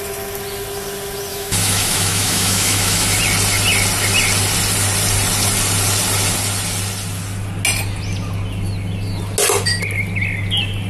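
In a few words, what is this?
sizzling food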